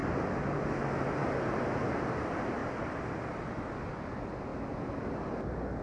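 Steady rush of surf breaking and washing on a beach, mixed with wind buffeting the microphone.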